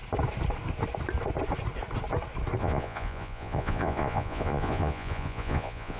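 A Siberian husky's footfalls jolt the camera strapped to its back, giving irregular knocks and rustles with each stride over a low wind rumble on the microphone.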